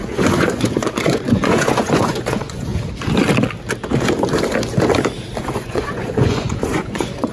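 Hands rummaging through a bin of mixed toys, plush animals and plastic bags and packaging: continuous rustling and crinkling with irregular light knocks as items are pushed aside and picked up.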